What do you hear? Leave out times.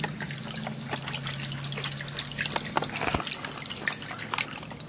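Ceramic cat drinking fountain running: water trickling and splashing steadily, with many small irregular drips and a low, wavering hum underneath.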